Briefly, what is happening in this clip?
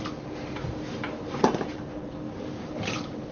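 Chunks of peeled root vegetable dropped one by one into a stainless steel pot of water, each landing with a short plop or knock against the pot, about ten in all at uneven intervals. A steady low hum runs underneath.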